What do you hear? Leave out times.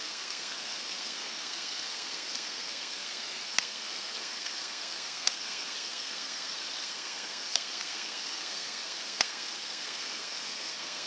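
Axe chopping wood.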